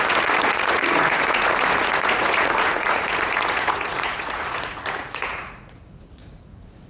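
Audience applauding, dying away about five and a half seconds in, followed by a few faint knocks.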